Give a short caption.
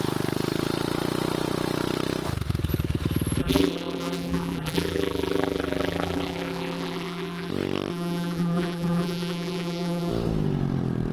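Polini 110 pit bike engine being ridden hard, revving up and dropping back again and again, its pitch rising and falling with each burst of throttle.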